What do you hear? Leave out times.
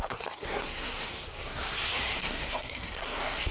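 Seibu 2000 series electric train running, heard from inside the car as a steady low rumble.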